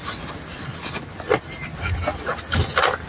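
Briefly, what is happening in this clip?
A wing screw on a velomobile's seat mount being unscrewed by hand: a few faint, scattered clicks and light scrapes.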